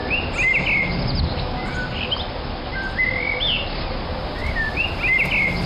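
Small birds chirping in short rising and falling phrases about every half second, over a steady background hiss.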